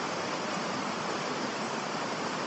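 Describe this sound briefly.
Shallow river rapids running steadily: an even rush of water over stones, with no bird calls standing out.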